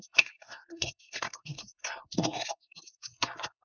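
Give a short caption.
A tarot deck being shuffled by hand: a run of quick, irregular clicks and rustles as the cards flick against each other.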